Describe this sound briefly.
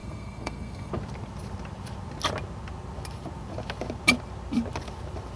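Hand fluid syringe being emptied into a plastic water bottle: scattered small plastic clicks and taps of the plunger and bottle.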